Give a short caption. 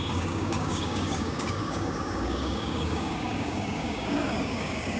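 Steady street ambience: a constant low rumble of passing traffic, with a few faint clicks.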